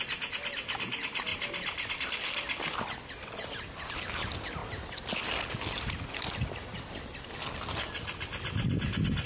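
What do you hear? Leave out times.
Ringed kingfisher calling.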